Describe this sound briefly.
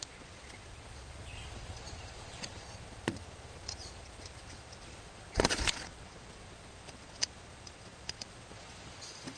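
Scattered short clicks and taps of birds pecking at seed on a feeder tray close to the microphone.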